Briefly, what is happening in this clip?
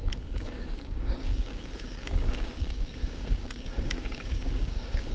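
Mountain bike being ridden along a dirt trail: wind rumbling on the microphone and tyres running on the dirt, with many sharp clicks and rattles from the bike over the bumps.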